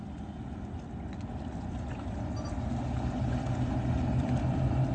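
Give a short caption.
A motorboat's engines droning steadily as the center-console boat approaches at speed, growing louder all the way through.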